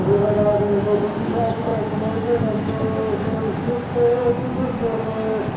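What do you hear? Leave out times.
Wind noise over the microphone of a moving camera motorbike, with the motor's running note.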